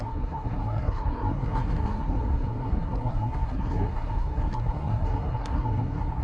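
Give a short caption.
Wind rushing over the microphone of a moving bicycle, with a steady hum of several tones underneath.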